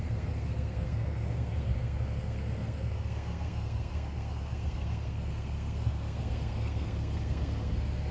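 Small river car ferry's engine running steadily while under way, a continuous low hum.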